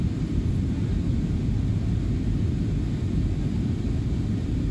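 Steady low rumble of an Airbus A320 heard inside the passenger cabin during its descent to land: engine and airflow noise through the fuselage, even throughout.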